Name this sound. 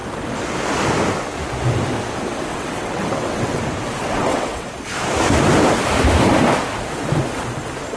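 rushing noise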